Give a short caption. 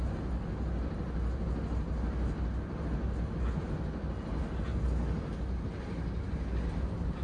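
Interior of an NJ Transit Bombardier Comet IIM passenger coach rolling along the track: a steady low rumble of wheels on rail and car-body noise.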